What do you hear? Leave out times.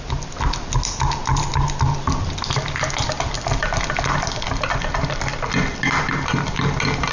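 Red silicone whisk beating a pat of butter into thick vanilla pastry cream in a stainless steel saucepan: wet, squelching stirring with quick light clicks of the whisk against the pan.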